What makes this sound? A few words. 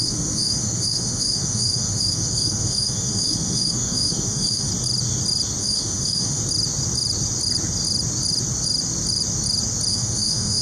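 insect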